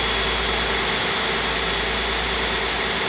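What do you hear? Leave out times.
Large turbocharged engine running steadily at about 1,100 rpm, a loud, even engine-room din.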